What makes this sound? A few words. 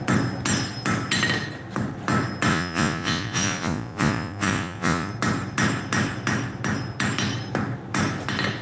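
hammer on anvil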